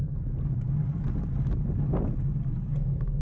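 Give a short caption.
Wind buffeting the microphone of a body-mounted action camera on a moving road bicycle: a steady low rumble with scattered clicks and knocks.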